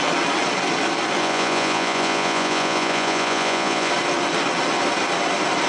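Handheld gas blowtorch burning with a steady, even noise while its flame heats a solder joint.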